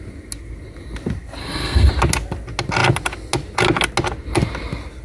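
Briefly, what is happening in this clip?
Small screws being run in by hand into a plastic panel under a car dashboard.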